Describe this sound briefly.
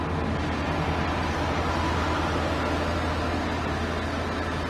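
Krone forage harvester's diesel engine running steadily while its hydraulics fold the XCollect 750-3 maize header into transport position.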